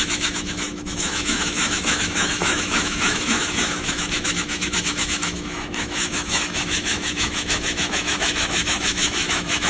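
A small bristle dauber brush scrubbing saddle-soap lather into a leather boot, in rapid back-and-forth strokes several a second. The scratchy strokes pause briefly about halfway through, then carry on.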